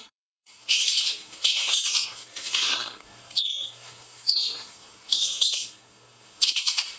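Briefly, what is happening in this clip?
Arctic ground squirrel calling: short, high chirps alternating with groups of three or four harsh, rapid chattering bursts.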